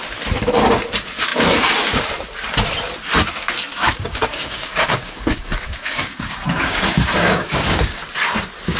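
People scrambling through a tight sandstone crevice: irregular scuffs, scrapes and knocks of boots, hands and clothing on rock, with heavy breathing and effort noises.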